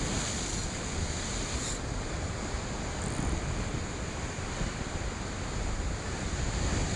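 Ocean surf breaking and washing over rocks, a loud steady wash of water, with wind rumbling on the microphone.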